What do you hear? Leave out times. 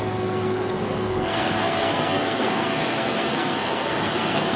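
Steady drone of heavy machinery and vehicles on a construction site.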